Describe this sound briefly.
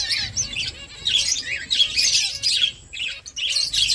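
A flock of zebra finches calling: many short, high chirps overlapping almost without pause.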